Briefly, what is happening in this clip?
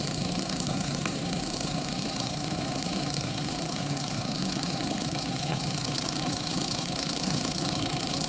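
Small electric air pump running steadily with a hum while it inflates a plastic-film envelope.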